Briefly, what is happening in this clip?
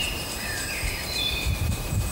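Woodland songbirds singing.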